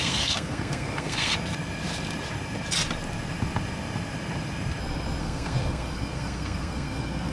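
Dry noodle packaging rustling twice, a sharp click about two and a half seconds in, then a steady low hum.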